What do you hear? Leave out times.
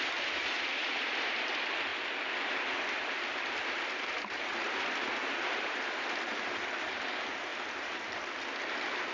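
Heavy rain pouring down in a steady hiss.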